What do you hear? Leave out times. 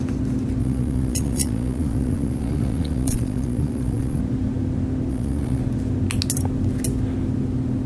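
Small metal suturing instruments, a needle driver and a curved needle, click sharply now and then as they grip and release.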